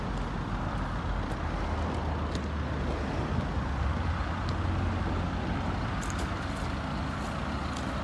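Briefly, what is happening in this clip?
Audi A4 40 TDI's 2.0-litre four-cylinder diesel engine idling steadily, a continuous low hum.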